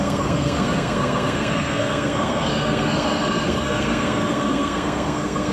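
A steady mechanical hum with several constant whining tones over an even background rumble, as from machinery running in a large railway workshop hall.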